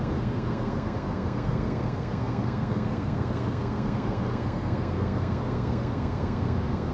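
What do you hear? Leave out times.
A train running steadily close by: a low engine drone over a rumble of rail noise that holds at one level throughout.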